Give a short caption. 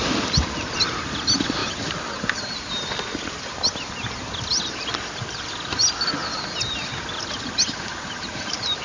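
Small birds calling: many short, high chirps scattered throughout, over a faint outdoor background.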